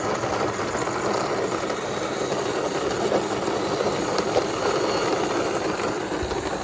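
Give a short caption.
Plastic wheels of a toy jeep rolling on rough concrete as it is pushed by hand: a steady gritty rolling rumble with small clicks and rattles.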